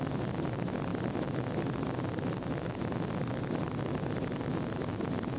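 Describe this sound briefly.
Steady jet engine and airflow noise inside an airliner's cabin during the climb after take-off.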